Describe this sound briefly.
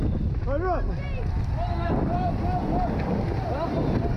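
Wind rushing over a helmet camera and tyres rattling over a dirt trail on a downhill mountain bike at race speed.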